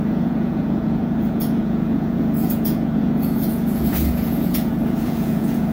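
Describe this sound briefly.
Grooming scissors snipping now and then, a few short faint snips scattered over a steady low hum.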